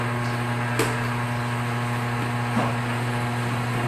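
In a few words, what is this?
paper cutter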